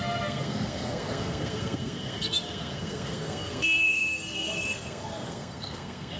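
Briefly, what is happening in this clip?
Busy street traffic running steadily, with vehicle horns honking several times.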